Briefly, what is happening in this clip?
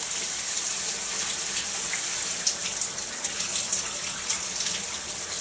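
Cold water pouring from an overhead rain shower head, the spray splashing on a person's body and the tiled floor.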